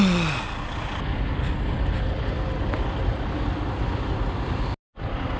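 Steady low outdoor rumble beside a parked coach bus, with a short voice sliding down in pitch at the very start.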